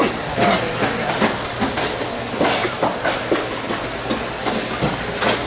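Kitchen clatter: irregular sharp clicks and knocks, several a second, over a steady low hum.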